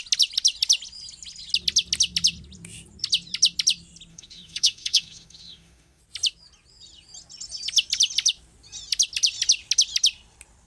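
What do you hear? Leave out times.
Bar-winged prinia (ciblek) giving its excited, rapid-fire 'nembak' call.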